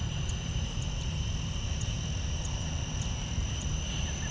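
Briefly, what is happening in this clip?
Steady chorus of crickets trilling high and continuous.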